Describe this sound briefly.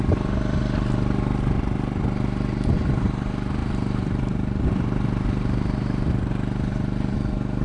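A small engine on a fishing boat running steadily throughout.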